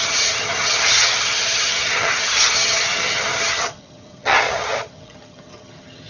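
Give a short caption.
Airbrush spraying paint: a steady hiss of air and paint, broken off briefly a few times as the trigger is let go.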